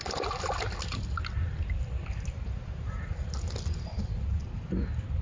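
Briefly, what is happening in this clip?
A hooked fish thrashing and splashing at the water's surface as it is pulled in on a bamboo rod.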